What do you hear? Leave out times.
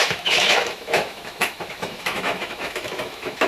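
Baling wire being twisted to tie wire lath together.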